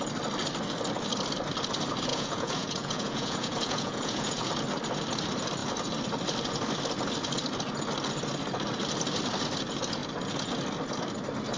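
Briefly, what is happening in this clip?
Steady, loud running noise of a moving road vehicle heard from inside it: engine, tyres and wind together, with a constant rattle.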